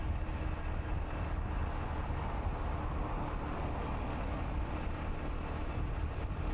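Riding a Yamaha YBR125 motorcycle: heavy wind rumble on the microphone over the steady note of its 125 cc single-cylinder four-stroke engine, with a louder rush of road noise in the middle.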